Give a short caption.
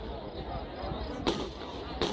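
Fireworks display: aerial shells bursting in an irregular series of sharp bangs, about a dozen in all, over a steady background of crowd chatter.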